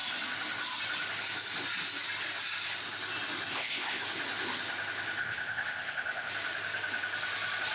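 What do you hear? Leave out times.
High-pressure water jet spraying a scooter: a steady hiss of spray with water splashing off the bodywork and a faint steady high tone underneath.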